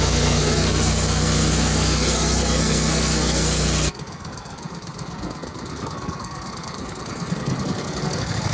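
Wood-Mizer LX150 portable sawmill's engine running steadily and loud. About halfway through, the sound drops abruptly to a quieter, rougher running noise.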